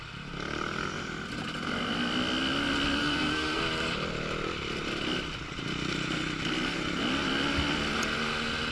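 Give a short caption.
Enduro dirt bike engine being ridden hard on a rough trail, its pitch rising and falling repeatedly with the throttle and gear changes.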